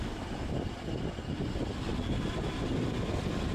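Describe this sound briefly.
Wind buffeting the microphone over a low rumble of vehicle and road noise.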